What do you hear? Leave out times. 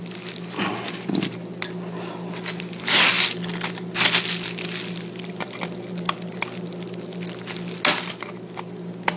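Small nuts being tightened on a Lionel postwar train: scattered sharp metallic clicks and taps of a hand tool on the nuts and metal frame, with a couple of brief rustling scrapes. A faint steady low hum lies underneath.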